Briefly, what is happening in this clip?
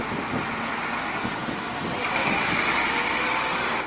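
Diesel double-decker buses (Dennis Tridents) pulling in and running at the kerb.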